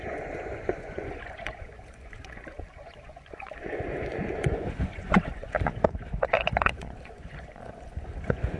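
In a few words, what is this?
water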